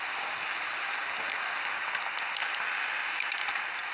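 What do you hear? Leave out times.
Bicycle riding along a paved street.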